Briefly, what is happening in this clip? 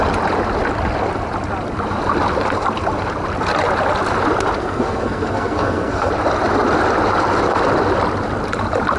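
Seawater lapping and sloshing against a concrete breakwater and its rocks, a steady wash with a few faint clicks.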